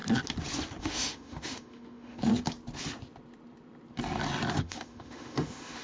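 Gloved hands handling and opening a cardboard box: a few sharp knocks of cardboard, then about a second of scraping and rustling near the end as the box is worked open.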